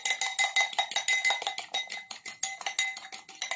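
An egg, baby oil and lemon mixture being beaten with a utensil in a bowl: rapid clinking against the bowl, about eight strikes a second, with the bowl ringing between strikes.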